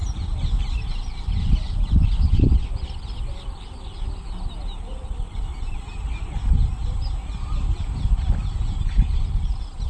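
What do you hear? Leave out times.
Outdoor ambience of wind gusting on the microphone under a dense chorus of small birds chirping.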